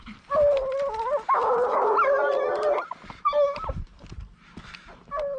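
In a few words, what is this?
hound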